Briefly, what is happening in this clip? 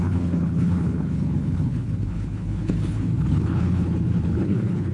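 Lifted Chevy Silverado's engine running at a low, steady speed as the truck crawls along a muddy trail.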